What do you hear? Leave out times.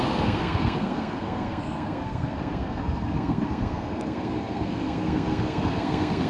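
Scania K230UB city bus approaching and pulling up close. Its five-cylinder diesel engine and tyres make a steady drone.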